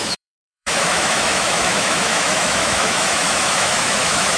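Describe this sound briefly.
Steady rush of a mountain stream.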